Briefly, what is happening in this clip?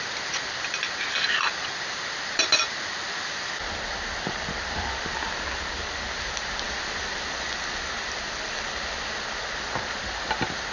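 Metal cookware clinking and scraping as a spoon stirs in a steel camp mug and pans are handled on a small wood-burning stove.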